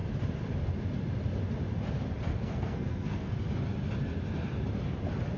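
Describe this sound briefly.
Freight wagons rolling past on the rails: a steady, loud rumble of steel wheels with clickety-clack over the rail joints.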